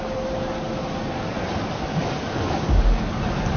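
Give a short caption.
Ocean surf: large waves breaking and rushing into foam.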